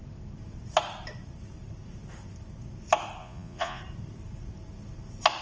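Kitchen knife cutting broccoli florets off the head and knocking down onto a plastic cutting board: four sharp knocks at irregular intervals.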